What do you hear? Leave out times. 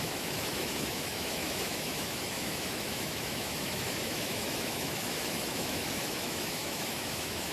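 Fast-flowing whitewater rapids rushing and pouring over rocks in a steady, unbroken rush.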